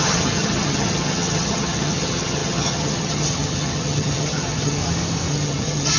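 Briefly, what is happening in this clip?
Coach's diesel engine running steadily at low speed, heard from inside the cab.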